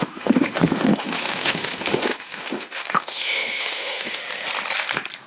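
Plastic sweet packaging crinkling and rustling as it is handled, with scattered clicks and taps; the rustling is strongest a little past the middle.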